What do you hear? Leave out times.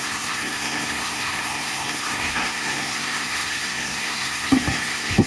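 Vertical band saw running steadily while wood slabs and logs are fed through the blade: a constant hiss with a steady high whine.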